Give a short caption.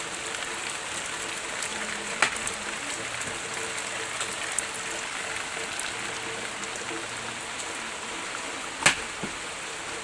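Steady rain falling on dense tropical foliage: an even, continuous hiss.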